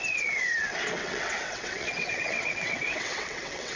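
A person whistling to call the animals: one long falling whistle, then a quick run of short, evenly repeated whistled notes.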